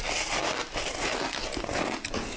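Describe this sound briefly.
Close-up crunching of ice being bitten and chewed: a dense run of sharp, crackling crunches, one bite after another.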